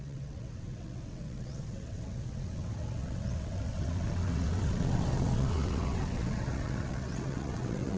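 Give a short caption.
A motor vehicle engine running nearby.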